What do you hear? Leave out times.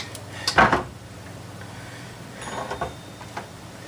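Handling knocks of a router and its plywood insert plate being lifted out and moved over a wooden workbench.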